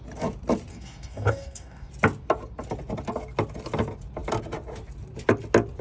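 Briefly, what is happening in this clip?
Irregular clicks and knocks of a semi-truck's trailer air-hose gladhand couplings being handled and stowed in their holders, over a steady low hum.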